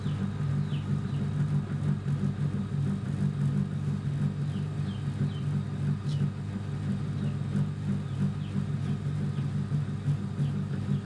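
Potter's wheel spinning with a steady low hum while clay is thrown on it.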